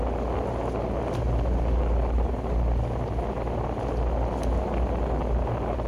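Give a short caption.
Motorboat's outboard engine running steadily, a low hum under wind rumbling on the microphone.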